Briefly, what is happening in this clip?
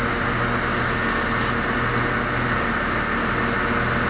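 Heavy diesel engines of a large mining excavator and a CAT 777D haul truck running steadily under load, a continuous deep hum with a steady drone.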